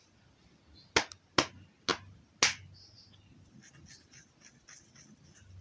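Four or five sharp, loud snaps or clicks in quick succession, then faint quick ticking.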